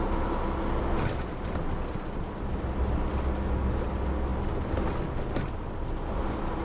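Semi-truck's diesel engine and road noise heard from inside the cab while cruising at highway speed: a steady, loud low drone. There is one brief knock a little over a second in.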